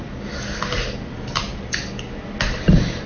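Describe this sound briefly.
Wet chewing and slurping of kelp strands and noodles, with many short irregular mouth smacks and clicks.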